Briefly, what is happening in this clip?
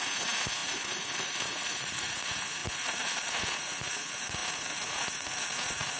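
MIG welding arc on a steel truck frame rail, sizzling steadily as the wire feeds.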